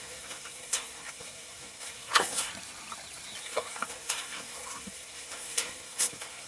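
Cattle crunching hand-fed treats at the fence: a scatter of short, sharp crunches and clicks, the loudest about two seconds in.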